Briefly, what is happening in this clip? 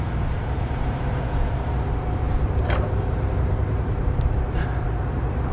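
Heavy truck engine idling steadily on the highway shoulder.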